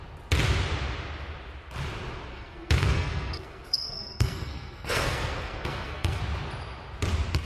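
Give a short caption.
Basketballs bouncing on a hardwood gym floor in irregular, overlapping thuds, echoing in the large hall.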